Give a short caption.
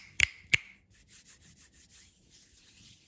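Fingers tapping on ball-shaped toy-surprise lollipops.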